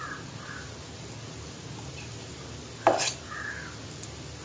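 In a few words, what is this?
bird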